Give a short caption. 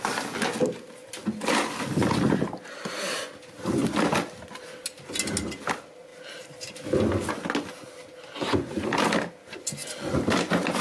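Laundry being unloaded by hand from a front-loading washing machine: the door opens and wet clothes and towels are pulled out, giving irregular rustles, bumps and handling noises with a faint steady hum underneath.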